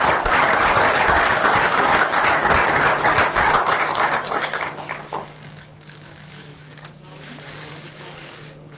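Applause from a roomful of people, a dense crackle of many hands clapping, that dies away about five and a half seconds in to quiet room noise.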